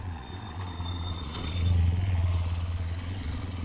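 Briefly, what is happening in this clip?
Street traffic noise.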